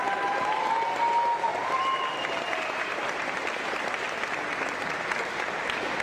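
Audience applauding steadily. A drawn-out high cheer rises over the clapping in the first two seconds.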